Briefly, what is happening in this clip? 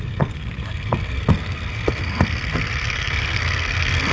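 Wiggers Stiwi 2 Stirling engine running.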